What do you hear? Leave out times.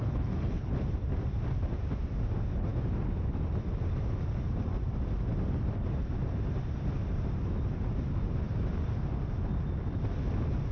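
Steady road and wind noise from a car driving at highway speed: a loud, even low rumble with wind rushing over the microphone.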